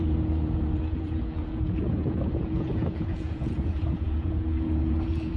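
An engine running steadily at idle: an even low hum with a constant pitch.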